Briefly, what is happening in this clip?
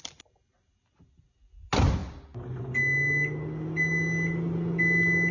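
Samsung over-the-range microwave oven.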